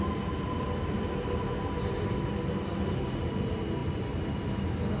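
Alstom Metropolis driverless electric metro train moving along the platform behind the platform screen doors. It makes a steady running rumble with a faint electric whine.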